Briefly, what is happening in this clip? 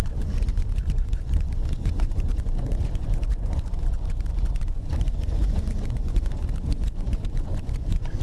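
Inside the cabin of a BMW 325ti Compact driven on snow-covered lake ice: the steady low rumble of its 2.5-litre straight-six engine under way, mixed with tyre noise on the snow and ice.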